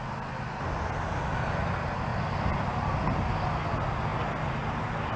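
Strong wind buffeting the microphone: an uneven low rumble under a steady rushing noise.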